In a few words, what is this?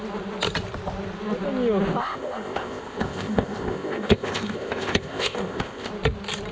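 hornet swarm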